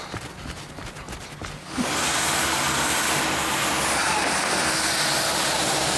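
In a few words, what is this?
street traffic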